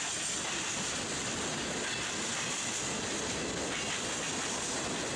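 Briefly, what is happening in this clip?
Freight cars of a passing manifest train rolling by close up: steel wheels clattering over the rail joints, with steady loud wheel-on-rail noise and repeated clacks as each car's wheels cross.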